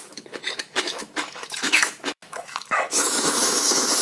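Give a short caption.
A person slurping spicy ramyeon noodles.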